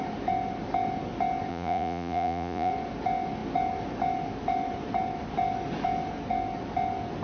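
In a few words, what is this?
level crossing bell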